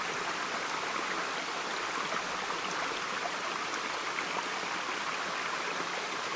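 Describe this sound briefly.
Shallow stream of water running over pebbles and rocks: a steady, even babble of flowing water.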